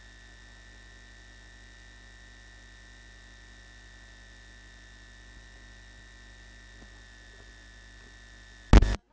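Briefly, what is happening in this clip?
Steady electrical mains hum with a thin high whine, the sound of the PA or recording chain with the voice signal gone.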